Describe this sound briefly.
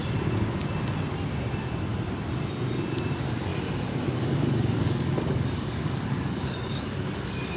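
Steady street traffic noise, mostly motorbikes passing on a busy road.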